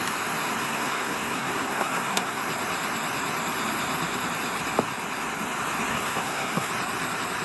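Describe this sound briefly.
Small handheld electric heat gun blowing hot air onto heat-shrink tubing.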